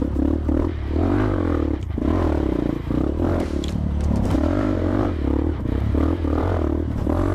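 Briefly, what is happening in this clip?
Honda CRF150L dirt bike's single-cylinder engine running hard and revving up and down as it climbs a slippery clay track, with clattering and scraping knocks throughout.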